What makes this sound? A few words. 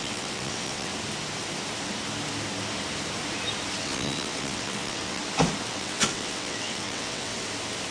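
rain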